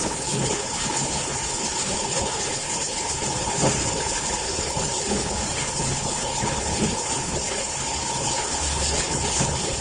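Water running steadily from a tap in a small tiled bathroom, while a dog is lathered up for a bath.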